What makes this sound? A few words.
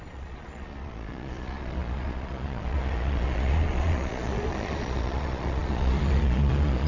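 vehicle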